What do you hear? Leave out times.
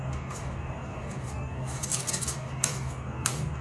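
A few light clicks and taps from painting materials being handled, over a steady low hum.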